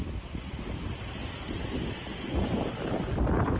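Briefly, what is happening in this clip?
Wind buffeting the microphone over the road noise of a slowly driving vehicle, heard from inside the cab.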